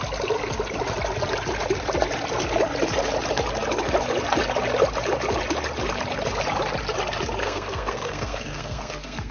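Water pouring out of the end of a white PVC drain pipe and splashing onto grassy ground as a tarpaulin fish pond is drained.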